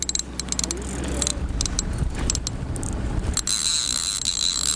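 Outboard motor running steadily at trolling speed, with wind and the clicks and knocks of a rod being handled in its holder. From about three and a half seconds in, a steady high buzz sets in: the ratchet clicker of a trolling reel paying out line.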